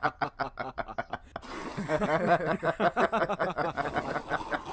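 Laughter: quick, rhythmic ha-ha pulses for about the first second and a half, then a thicker, busier stretch of laughing.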